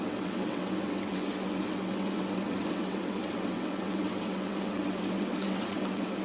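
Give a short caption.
Steady low mechanical hum of a room appliance running.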